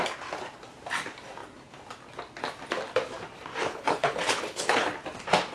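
Cardboard box and clear plastic packaging tray being pulled apart and handled: irregular rustling and scraping with sharp clacks.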